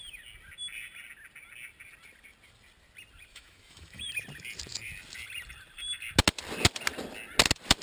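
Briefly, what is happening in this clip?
Ducks calling over and over.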